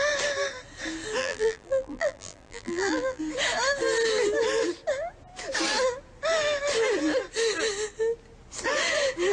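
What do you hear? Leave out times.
Women wailing and sobbing in grief: repeated high, wavering cries broken by gasping breaths.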